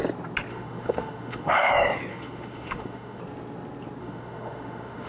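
A person slurping hot broth from a ladle, with one loud slurp about one and a half seconds in and a few quieter mouth sounds and small clicks around it.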